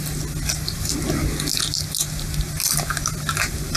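Yellow insulating layer being peeled off the windings of a small switch-mode power-supply transformer: faint crackling with scattered sharp ticks, the loudest bunched about two and three seconds in.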